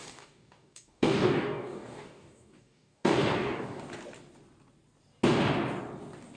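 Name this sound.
beat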